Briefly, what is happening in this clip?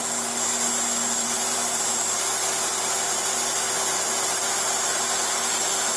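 CNC router spindle running at high speed.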